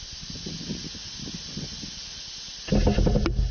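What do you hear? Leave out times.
Wind buffeting the microphone in irregular low gusts, over a steady faint hiss, with a few sharp clicks.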